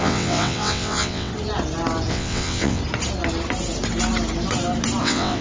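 Metal spoon stirring dry flour in a bowl, with irregular sharp clicks and scrapes as it strikes the side of the bowl.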